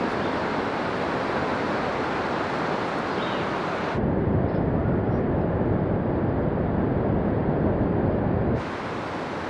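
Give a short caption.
Rushing water of river rapids and a waterfall, a steady hiss-like rush with no tune or rhythm.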